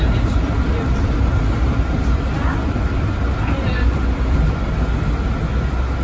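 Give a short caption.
Mercedes-Benz Citaro 2 city bus running as it drives off and turns, heard from inside the front of the bus: a deep rumble, with a steady thin whine above it.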